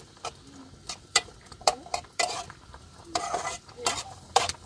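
Utensil stirring and knocking in a cooking pot: irregular sharp clinks about two a second, with a short scraping sound near the middle.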